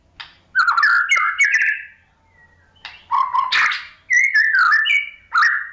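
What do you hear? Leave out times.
White-rumped shama singing: a long run of short whistled phrases, many sliding up or down in pitch, broken by several fast scratchy chattering runs and sharp clicks.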